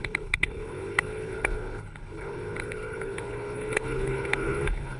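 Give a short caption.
Small Honda 50cc four-stroke minibike engine being ridden hard, its note climbing and dropping back again and again as the throttle and gears are worked. Frequent sharp knocks and wind buffeting from the rough trail ride.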